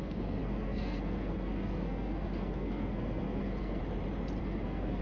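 Steady hum and hiss inside a car's cabin with the engine running, with a short slurping hiss from a sip through a straw about a second in.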